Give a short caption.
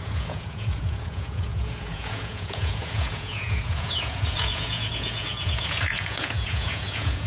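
Banana leaf rustling and crinkling as gloved hands fold and press it into a packet.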